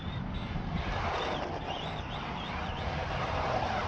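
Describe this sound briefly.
Electric radio-controlled car on a Tamiya TT02 four-wheel-drive chassis driving over coarse asphalt.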